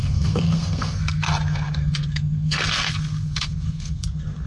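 Dry, dead brush and twigs crackling, snapping and scraping in irregular bursts, the loudest about three seconds in. Under it a motor runs at a steady low hum.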